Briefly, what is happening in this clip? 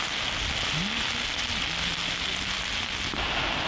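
Chicken wings sizzling in their sauce in a shallow iron pan over a wood fire: a steady, dense frying hiss with a few sharp pops.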